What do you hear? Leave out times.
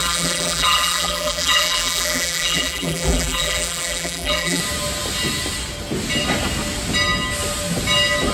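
Strasburg Rail Road No. 89, a 2-6-0 steam locomotive, pulling out.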